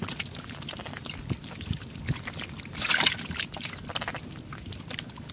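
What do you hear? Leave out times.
Live fish flopping on wet mud and in shallow water, making irregular wet slaps and splashes.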